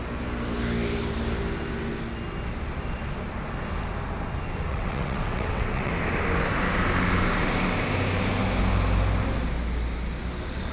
Zhongzheng Rd., Changhua - walk in the Street
Traffic Noise, Passing homes and shops, Binaural recordings, Zoom H4n+ Soundman OKM II
Changhua City, Changhua County, Taiwan, 8 October 2013